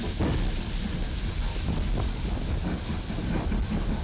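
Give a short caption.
Steady loud rumble and hiss of a moving train, with people's voices mixed in.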